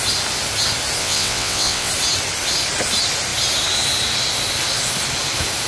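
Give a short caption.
Steady outdoor forest ambience with occasional soft footsteps on a dirt trail.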